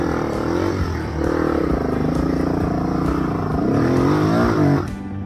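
Honda XR250's single-cylinder four-stroke engine revving up and down on the trail, its pitch rising and falling with the throttle. It cuts off abruptly about four and a half seconds in.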